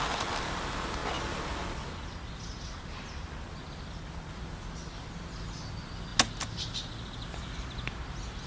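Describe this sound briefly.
A car's engine running low and steady as the sedan pulls up and stops.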